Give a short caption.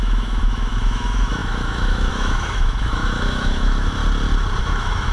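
KTM enduro motorcycle ridden at a steady pace along a muddy dirt track, heard from a camera mounted on the bike, with a dense, even rumble throughout.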